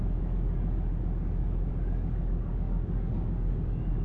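Steady low rumble of a large engine running.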